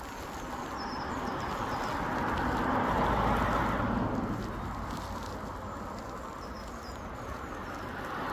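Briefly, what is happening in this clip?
Outdoor ambience in the woods.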